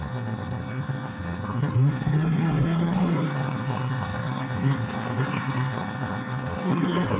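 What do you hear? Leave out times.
Honda Integra's four-cylinder engine heard from inside the cabin while driving, with steady road noise.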